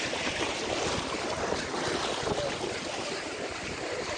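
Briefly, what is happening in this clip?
Many feet splashing steadily as a group runs through knee-deep shallow water, with wind buffeting the microphone.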